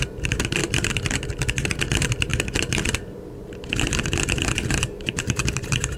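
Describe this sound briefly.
Cherry MX Brown tactile mechanical keyboard switches, stock and spring-swapped with lighter springs, typed on in fast runs of keystrokes with a few short breaks.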